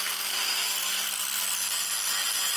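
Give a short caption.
Electric power tool motor running at high speed on metal, its pitch dipping now and then as it is pressed into the work, over a harsh steady hiss.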